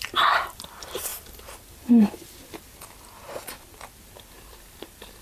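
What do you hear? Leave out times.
Close-miked eating: crisp crunching bites of white kerupuk crackers and chewing of rice and spicy shredded beef, with wet mouth clicks.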